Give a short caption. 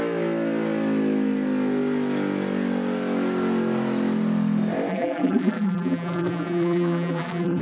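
A vehicle engine revving hard and holding high revs, its pitch drifting slowly lower, with a few brief dips in pitch.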